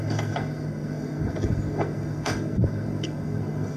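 Scattered clicks and knocks from hands working the controls and cable plugs of a Yamaha EMX5014C powered mixer, about five in all, the loudest a dull knock a little under three seconds in. A steady low hum runs underneath.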